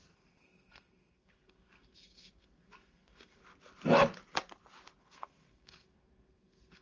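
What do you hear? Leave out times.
A wooden wedge and a claw hammer with a hickory handle being handled as the wedge is held against the head.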